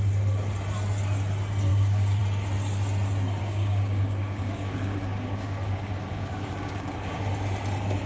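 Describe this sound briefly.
Coin-operated kiddie ride car running, a steady low engine-like hum that stays level throughout.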